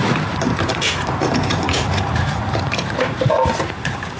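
Scattered clicks and light knocks of a handheld battery load tester and its clamp leads being handled and clipped onto a car battery's terminals, with a brief clatter about three and a half seconds in.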